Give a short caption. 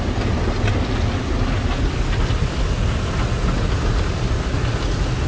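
Water from an Autec AES-425 automatic car wash's spray arches drumming on the car's body and windows, heard from inside the cabin as a steady rush.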